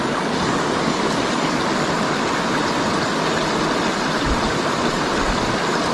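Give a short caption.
Steady rush of flowing stream water.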